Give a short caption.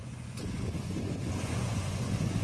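Air-cooled flat-four engine of an old Volkswagen Beetle running under load as the car pushes through a deep mud puddle, with mud and water splashing.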